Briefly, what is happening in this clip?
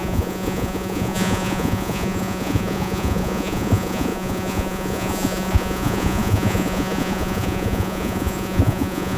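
Steady mechanical din of several high-speed roll die cutting machines running together in a factory hall, cutting paper cup fans from paper rolls.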